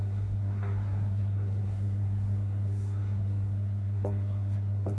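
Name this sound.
electrical hum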